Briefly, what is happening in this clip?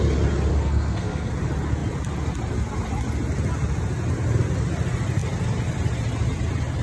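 Road traffic noise from cars and motorbikes.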